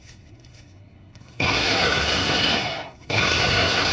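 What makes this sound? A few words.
food chopper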